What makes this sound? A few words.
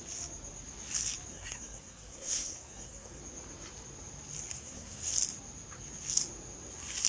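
food mixing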